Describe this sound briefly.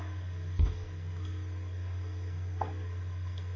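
A few computer mouse clicks.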